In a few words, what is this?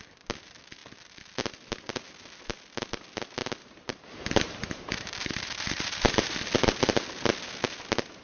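fireworks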